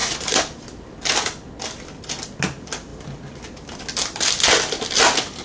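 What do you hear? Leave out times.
Foil wrappers of Bowman Chrome trading-card packs crinkling and tearing as packs are opened, with the cards handled and sorted, in irregular bursts of rustling and clicks.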